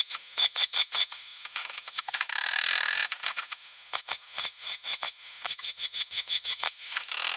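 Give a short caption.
Welding on a steel exhaust manifold collector.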